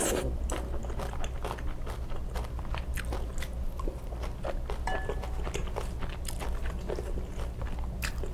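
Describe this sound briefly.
Close-miked eating of spicy yeolmu bibim noodles and pork galbi.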